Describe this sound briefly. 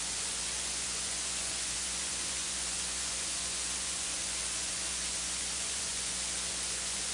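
Steady static hiss with a constant low hum underneath, unchanging throughout; no singing or organ is heard.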